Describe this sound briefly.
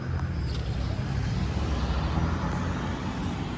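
City street traffic and the steady low rumble of riding along a bike path.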